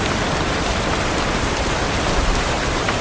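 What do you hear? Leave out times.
Steady heavy rain, an even hiss, with low rumbles of thunder.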